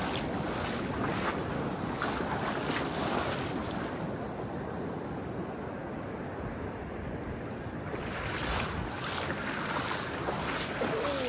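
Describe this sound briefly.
Surf breaking and foamy wash running up the sand, with wind buffeting the microphone in irregular gusts.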